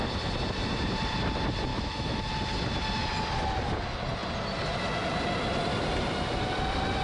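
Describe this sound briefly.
Electric go-kart's motor whining, its pitch rising and falling with speed, over a steady rumble of tyre and chassis noise.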